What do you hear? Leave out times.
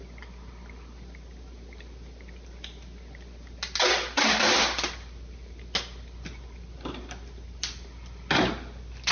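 American Akita puppy licking peanut butter from a jar.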